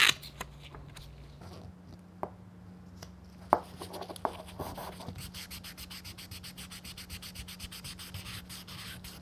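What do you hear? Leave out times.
Hand-sanding a road bike caliper brake arm with sandpaper.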